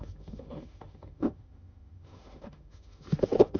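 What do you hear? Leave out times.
Packaging being handled: a disc box set's outer sleeve and tin box sliding and rubbing against each other, with scattered light taps and clicks.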